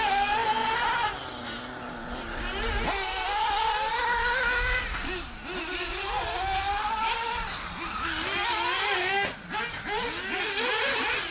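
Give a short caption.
Several 1/8-scale nitro (glow-plug) RC buggy engines revving up and dropping back as the cars accelerate and brake. Their high-pitched notes overlap, rising and falling continually.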